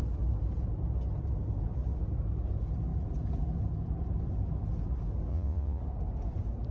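Ford Raptor pickup driving on a dirt road, heard from inside the cab: a loud, steady low rumble of road and engine noise.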